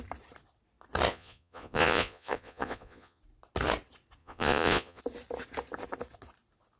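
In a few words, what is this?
playing cards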